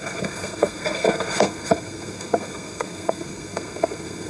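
Handling noise from a plastic Blu-ray case: scattered light taps and clicks of plastic and card, with one sharper click about one and a half seconds in.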